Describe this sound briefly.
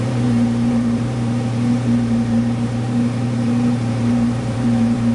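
Audi R8 V10 plus's 5.2-litre V10 idling steadily through its valved Capristo exhaust.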